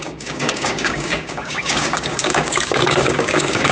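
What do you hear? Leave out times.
A quail pecking and scratching at feed in a plastic feeder and tub.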